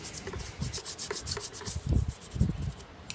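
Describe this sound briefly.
Toothbrush bristles scrubbing an aluminum relic in a bucket of water, in bouts of fast back-and-forth strokes with short pauses between them. The strokes lift off dirt and corrosion loosened by an oxalic acid soak.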